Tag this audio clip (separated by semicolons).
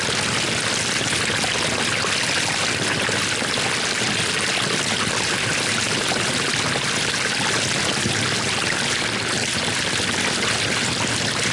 ambient; close; field-recording; loop; nature; pcmd100; pipe; stream; waterfall